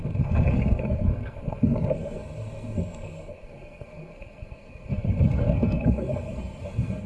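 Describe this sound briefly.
Scuba diver breathing through a regulator underwater, heard through the camera housing.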